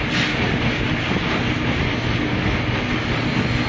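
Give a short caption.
Packaging machine running steadily: a dense mechanical noise over a low hum.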